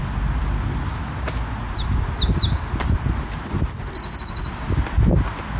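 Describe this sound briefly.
A small songbird singing a phrase of high, short down-slurred notes that speeds into a rapid trill, over a steady outdoor background hiss. A low thump comes right after the trill.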